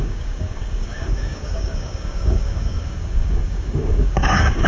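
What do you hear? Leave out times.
Wind buffeting the camera microphone as a low rumble, with people talking in the background and a few knocks from handling.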